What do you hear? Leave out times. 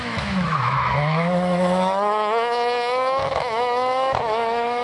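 Ford Fiesta rally car engine at a corner.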